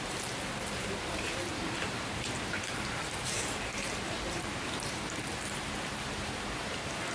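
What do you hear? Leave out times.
Steady rain falling in the background, with the occasional soft click and smack of someone eating rice and curry with his fingers and chewing.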